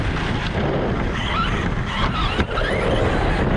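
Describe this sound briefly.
Traxxas Sledge RC monster truck running over dry grass, heard from a camera mounted on the truck. Its brushless motor and drivetrain whine rises and falls with the throttle over steady tyre and grass noise.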